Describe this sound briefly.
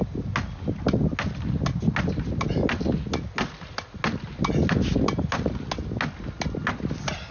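Tennis ball hit again and again against a tennis backboard in a continuous forehand rally.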